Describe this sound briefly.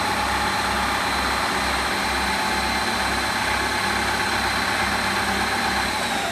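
OMG Zanoletti CNA 250 x 1500 CNC lathe running with a steady mechanical whine from its spindle drive.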